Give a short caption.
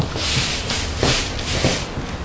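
Plastic pry tool working into the seam between a fourth-generation iPod Classic's chrome back and its plastic front: a few short sharp clicks.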